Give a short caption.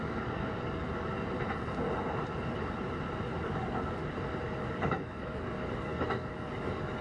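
Kintetsu 1201 series electric train running between stations, with a continuous rumble and a steady whine.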